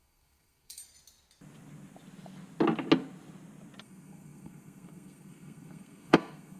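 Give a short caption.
A spanner clinking and knocking against the battery terminal nuts and clamps as the battery leads are undone, in scattered single knocks.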